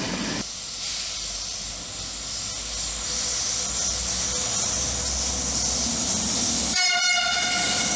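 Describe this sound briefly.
Trains running past on the rails.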